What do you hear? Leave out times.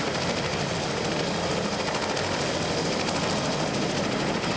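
CH-46 Sea Knight tandem-rotor helicopters running close by on the ramp: a loud, steady rotor and engine noise with a thin high whine.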